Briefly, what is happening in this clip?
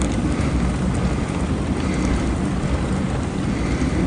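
Steady rush of wind and tyre noise from a bicycle rolling along an asphalt road.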